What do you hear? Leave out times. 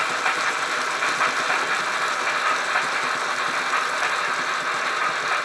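Trix HO-scale model of an SNCF class 241 A steam locomotive running on a rolling road, its onboard sound decoder playing steam-locomotive sounds through the model's small loudspeaker.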